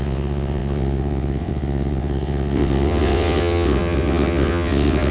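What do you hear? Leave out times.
Suzuki RMX450Z's single-cylinder four-stroke engine running steadily at low revs.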